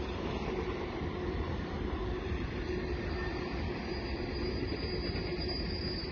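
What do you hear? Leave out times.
Union Pacific coal train's hopper cars rolling past at speed with a steady rumble of wheels on rail.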